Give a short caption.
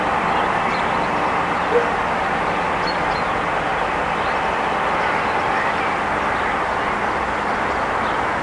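Canada geese giving a handful of short, low calls, about six spread through the first two-thirds, over steady background noise.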